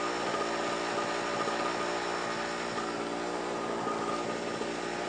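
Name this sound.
generator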